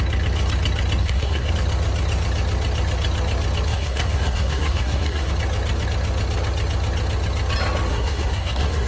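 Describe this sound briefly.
Ford 8N tractor's four-cylinder gasoline engine idling steadily.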